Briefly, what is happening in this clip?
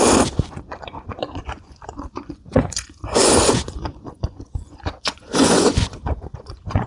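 Close-miked eating of ramen noodles.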